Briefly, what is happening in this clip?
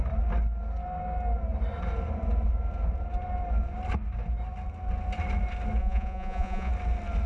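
AFE SS Series disc mulcher on a CAT 299D compact track loader grinding brush and small trees: the loader's diesel engine runs under load with a heavy rumble and a steady, slightly wavering whine. Occasional sharp cracks come as wood is struck by the spinning disc.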